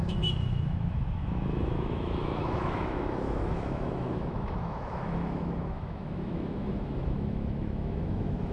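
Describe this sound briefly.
City traffic and the car's own engine and tyre noise, picked up by a camera mounted on the outside of the moving car: a steady low rumble.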